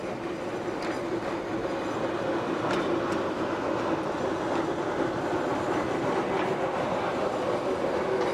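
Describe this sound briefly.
Diesel engine of a GE 44-ton switcher locomotive running, heard from inside its cab, with scattered clicks of the wheels over rail joints as it rolls.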